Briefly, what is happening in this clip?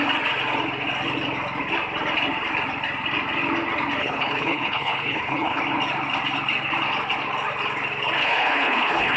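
Forage chopper driven by a 6.5 hp petrol engine, running steadily while grass stalks are fed through its rollers and six-blade cutter.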